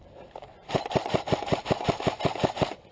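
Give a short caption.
Airsoft electric rifle firing close by.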